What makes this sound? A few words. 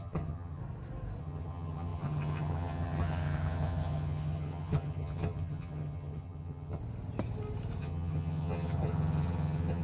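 metal clinking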